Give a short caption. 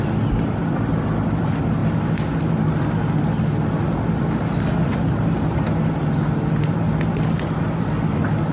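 Wood campfire crackling, with a few sharp pops scattered through, over a steady low hum.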